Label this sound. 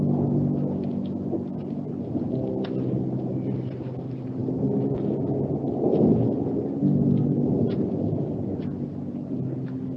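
film music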